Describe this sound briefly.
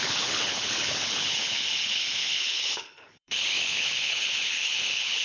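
Stovetop pressure cooker whistling: steam hisses out from under the weight valve in three long blasts, each with a steady high tone inside the hiss. These are the three whistles that mean the chicken inside is cooked and the gas can be turned off.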